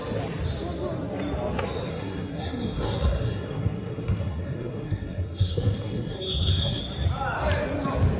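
Indistinct voices echoing in a large gymnasium, with a ball bouncing on the hardwood court as scattered knocks and a brief high-pitched squeal about six and a half seconds in.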